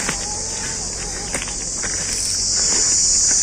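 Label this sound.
insects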